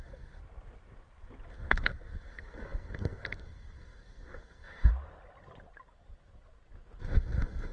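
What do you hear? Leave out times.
Muffled underwater sound recorded by a camera held below the surface: a low rumble of moving water with irregular thumps and knocks.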